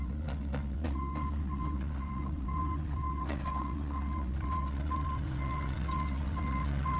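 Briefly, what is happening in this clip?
Cat 303E mini excavator's diesel engine running steadily while the machine tracks over gravel.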